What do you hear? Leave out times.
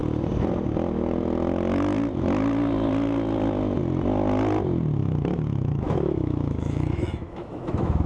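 Suzuki LTR450 quad's single-cylinder four-stroke engine revving up and down repeatedly under hard throttle while riding a dirt track.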